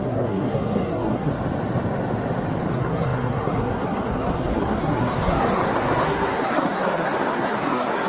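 Creek water pouring over a small ledge into a pool, a steady rush of white water close to the microphone that grows a little louder and brighter about halfway through.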